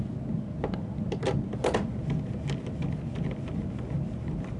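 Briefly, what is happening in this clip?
Screwdriver driving small screws into a laptop's ABS plastic bottom case: scattered light clicks and ticks of the bit and screws.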